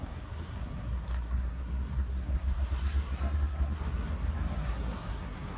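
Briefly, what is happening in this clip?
Outdoor background noise: a low, fluctuating rumble of wind buffeting the microphone, with road traffic beyond, swelling louder in a few stretches.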